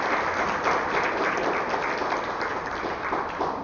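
Congregation applauding steadily in a large hall at the end of a talk.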